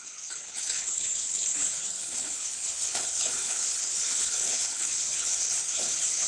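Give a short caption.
A steel spoon scraping and tapping against a nonstick pan while stirring diced potatoes.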